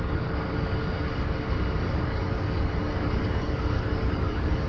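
Steady low rumble of outdoor city background, heavy in the lows like wind on the microphone, with a faint steady hum under it.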